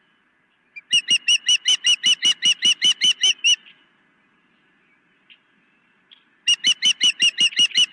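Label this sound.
osprey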